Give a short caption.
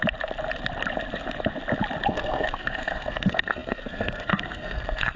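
Underwater sound picked up by a camera beneath the sea: gurgling water noise dotted with clicks and crackles.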